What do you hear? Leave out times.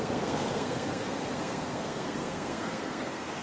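Ocean surf washing on a rocky shore: a steady rush that slowly dies away.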